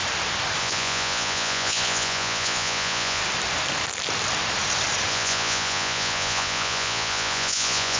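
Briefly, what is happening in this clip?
Dry dead wood cracking and snapping.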